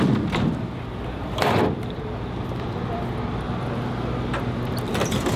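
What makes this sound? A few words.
engine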